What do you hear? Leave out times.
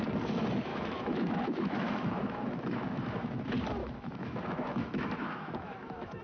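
Film battle soundtrack: dense rifle and machine-gun fire with men shouting and yelling, as a mounted charge clashes with infantry.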